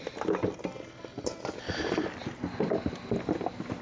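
Chunks of cold raw venison and fat tipped from a stainless steel bowl into a plastic bin, landing as scattered soft thuds and clicks, then hands working through the meat pieces.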